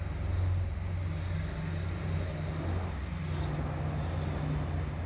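A low, steady mechanical hum, like an idling engine, stepping up slightly in pitch a little over two and a half seconds in.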